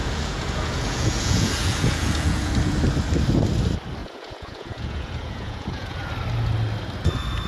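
Outdoor fire-scene background: a steady low engine-like rumble with wind buffeting the microphone. It drops off abruptly about four seconds in to a quieter, gustier background.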